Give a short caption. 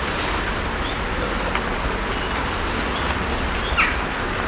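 Tomato sauce simmering in a cast-iron Dutch oven: a steady faint hiss with a few scattered soft pops.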